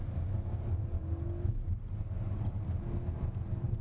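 Inside the cabin of a Lynk & Co 01 PHEV accelerating hard in sport mode: its 1.5-litre turbocharged three-cylinder engine runs under load over a steady low rumble.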